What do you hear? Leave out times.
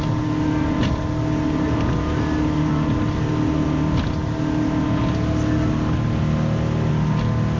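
Rinker Fiesta Vee cabin cruiser's engine running steadily underway, a loud, even drone with a few fixed tones over a rush of wind and water noise.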